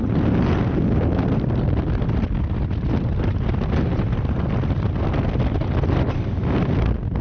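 Loud, steady rush of free-fall airflow buffeting the camera's microphone, dipping briefly near the end.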